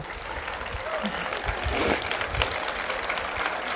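Large audience applauding: a dense, steady patter of many hands clapping.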